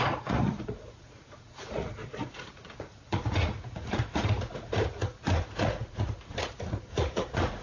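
Kitchen handling clatter: a plastic blender jar full of boiled tomatillos set down on its motor base on a countertop and handled, about a dozen separate knocks and clicks, some with a dull thud.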